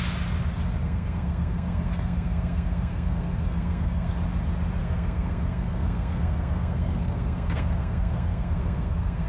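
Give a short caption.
GE Evolution-series (GEVO) diesel locomotive idling with a steady low rumble.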